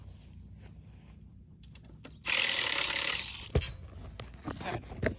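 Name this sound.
power drill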